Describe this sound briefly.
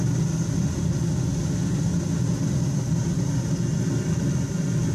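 Weil-McLain CGa gas-fired boiler running.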